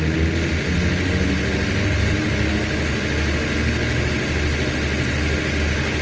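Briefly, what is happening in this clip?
Diesel train idling at the platform with a steady low engine drone.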